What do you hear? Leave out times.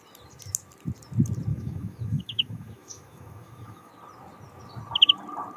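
Small songbirds chirping.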